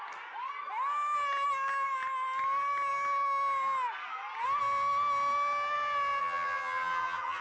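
A group of children shouting and cheering during a tug-of-war, with two long, held, high-pitched screams of about three seconds each.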